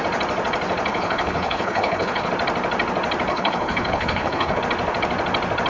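A narrowboat's engine running steadily while the boat cruises, with a rapid, even beat.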